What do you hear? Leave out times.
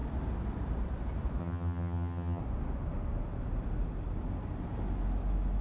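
Steady city road traffic running past, with a constant low rumble.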